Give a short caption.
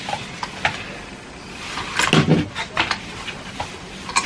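Hands handling a LEGO set and its instruction booklet: paper pages rustling, with scattered sharp clicks and knocks of plastic pieces and the booklet on the tabletop.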